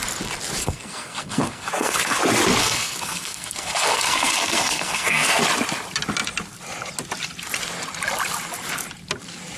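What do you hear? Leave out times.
A hooked bass splashing at the surface beside a fishing kayak and being scooped into a landing net, with water sloshing and gear knocking against the hull in irregular bursts.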